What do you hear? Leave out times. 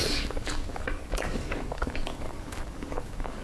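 Close-miked mouth sounds of a person eating soft cream sponge cake: wet chewing and smacking with irregular small clicks, plus occasional scrapes of metal cutlery on the foil-covered cake board.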